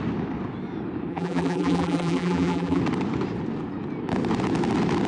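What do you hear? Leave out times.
Aerial fireworks display: a dense, continuous barrage of shells bursting and crackling.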